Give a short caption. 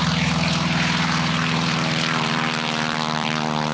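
Beech Staggerwing's radial engine and propeller at takeoff power as the biplane runs across the grass and lifts off.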